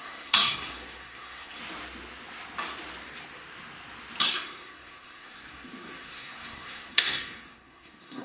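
Hand-turned tap cutting a set-screw thread into a small steel shaft sleeve held in a vise. About five sharp clicks and clinks, spaced irregularly a second or more apart, sound as the tap and its wrench are turned, with quieter scraping between them.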